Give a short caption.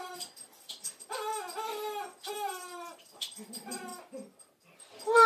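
Rubber chicken toy squawking again and again as a dog bites and squeezes it: about six drawn-out squeals that sag in pitch.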